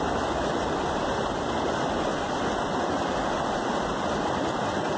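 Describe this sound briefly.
Fast, shallow stream rushing and splashing over rocks, a steady unbroken noise of white water.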